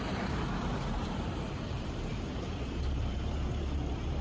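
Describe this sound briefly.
Road traffic on a town street: a car passing close by.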